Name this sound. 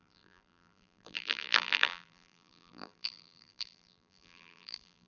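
metal parts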